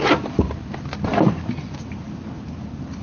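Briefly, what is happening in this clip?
A few scattered scrapes and knocks.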